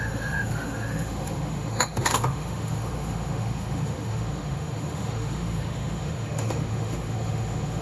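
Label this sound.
cooking pan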